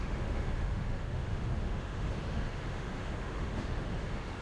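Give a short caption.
Steady traffic and road noise heard from a moving bicycle: motor vehicles and a constant low rumble, with a few brief clicks.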